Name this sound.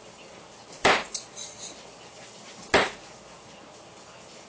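throwing knife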